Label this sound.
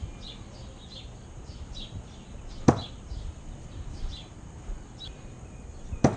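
throwing knife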